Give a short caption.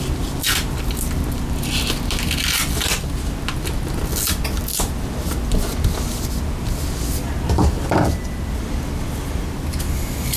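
Tyvek sheet being handled and cut: crinkling rustles and scissors snipping through the Tyvek.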